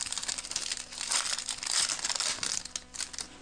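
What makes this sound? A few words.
card pack wrapper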